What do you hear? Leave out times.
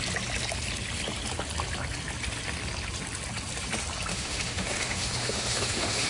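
Intex LED pool waterfall pouring a thin sheet of water into an above-ground pool: a steady splashing trickle.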